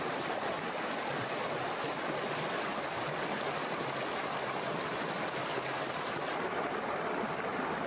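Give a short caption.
Shallow rocky stream rushing and splashing over stones, recorded close, as a loud, steady roar of water. Its tone shifts abruptly a few times.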